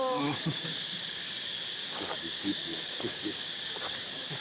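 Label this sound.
monkey call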